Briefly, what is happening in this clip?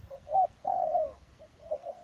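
Spotted dove cooing.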